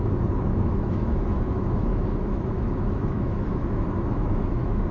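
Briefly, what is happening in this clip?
Steady road noise of a car cruising on a highway, heard from inside the cabin: an even low rumble of tyres and engine that does not change.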